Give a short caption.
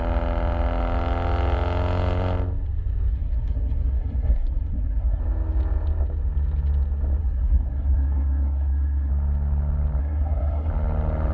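Exhaust note of a 2009 Chevy Cobalt SS's turbocharged 2.0-litre four-cylinder, running through a TurboXS RFL cat-back exhaust and catless downpipe and heard from outside the moving car. Engine speed falls, climbs and falls again as the driver works the throttle.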